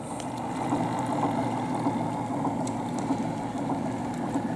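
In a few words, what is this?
model boat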